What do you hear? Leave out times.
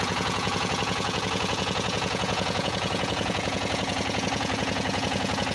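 Motorboat engine running steadily under way.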